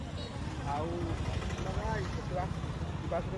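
Busy city street: a steady low rumble of traffic, with scattered voices of people talking close by.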